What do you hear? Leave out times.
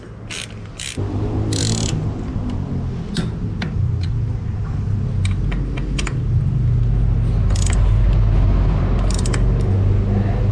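A mountain bike's rear wheel spun on the stand: a few clicks.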